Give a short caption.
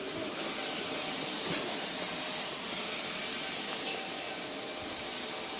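Steady hissing background noise of a railway station.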